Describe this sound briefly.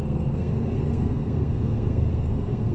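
Cabin sound of a MAN A22 low-floor city bus on the move.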